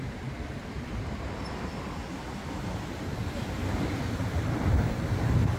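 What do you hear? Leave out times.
City street ambience: a steady hum of road traffic.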